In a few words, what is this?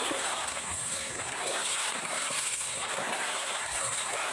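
footsteps in water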